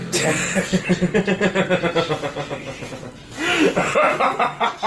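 A man in a fit of laughter: fast, rhythmic bursts of about five or six half a second in two long runs, with a brief catch of breath a little past the middle.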